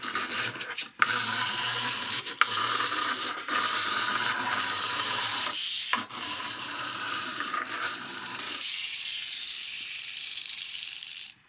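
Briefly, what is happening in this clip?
Clockwork road-roller toy's wind-up spring motor being wound in a series of short ratcheting twists.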